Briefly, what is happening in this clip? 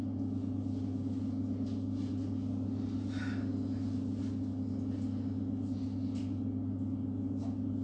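ER9T electric multiple unit standing still, its electrical equipment giving a loud, steady, unchanging hum with a low and a higher tone.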